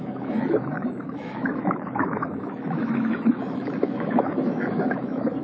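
Water sloshing and gurgling, with short splashy sounds scattered throughout.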